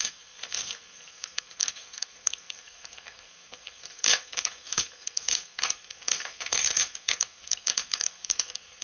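Plastic Lego pieces clicking and snapping together under the fingers and tapping on the table: a few scattered clicks at first, then a dense, irregular run of sharp clicks from about halfway in.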